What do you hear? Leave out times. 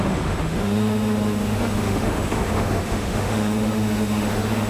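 Multirotor drone's motors and propellers humming steadily, the pitch wavering slightly as it manoeuvres.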